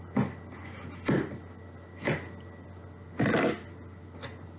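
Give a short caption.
Packaging being handled: a cardboard box and gift bags are moved and opened, giving irregular knocks, taps and rustles, about fifteen of them.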